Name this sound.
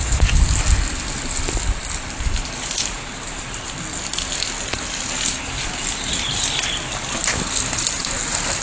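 hose water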